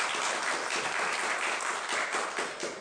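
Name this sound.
audience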